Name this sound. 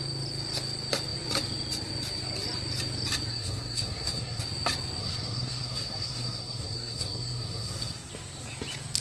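insect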